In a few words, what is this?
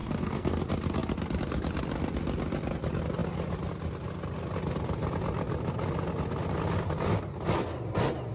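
car engine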